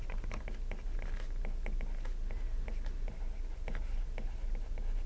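A stylus tapping and scratching on a tablet screen as words are handwritten: a run of small, irregular clicks and light scrapes over a faint steady hum.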